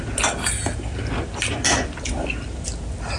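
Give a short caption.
A person chewing a mouthful of zucchini-noodle lasagna.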